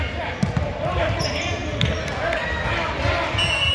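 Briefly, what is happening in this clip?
A basketball dribbled on a hardwood gym floor during play, with indistinct voices of players and spectators echoing in the large hall.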